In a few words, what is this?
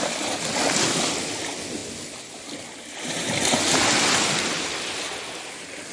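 waves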